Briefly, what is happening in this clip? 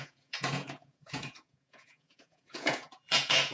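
Hands unwrapping and opening a sealed cardboard hockey card box: scattered sharp clicks and knocks of the box being handled.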